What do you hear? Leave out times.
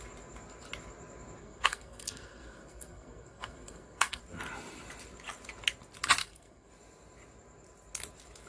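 Single-wall silk PLA print being pulled apart by hand along its layer lines: irregular small, sharp clicks and snaps of thin plastic, many of them scattered through, as layers separate.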